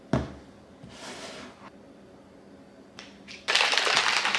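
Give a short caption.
Handling a plastic protein-shake shaker bottle and powder tub on a granite countertop.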